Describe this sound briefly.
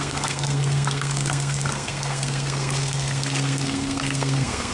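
Water pouring and trickling.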